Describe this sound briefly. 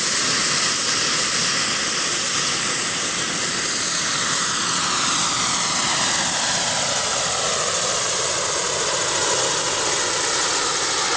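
Model gas-turbine engine and rotors of a large RC SA 315B Lama jet helicopter, running with a steady high whine as it lifts off and flies, the tone sweeping as it moves.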